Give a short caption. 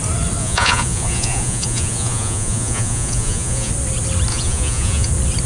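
Steady high-pitched insect buzz over a low rumble, with a few sharp metal clicks from loose bolts being handled.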